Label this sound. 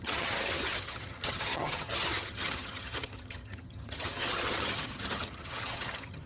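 paper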